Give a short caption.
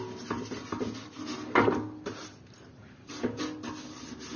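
Paintbrush scrubbed back and forth over a metal motorcycle fuel tank coated in paint remover, rubbing off the softened paint in irregular bursts of strokes.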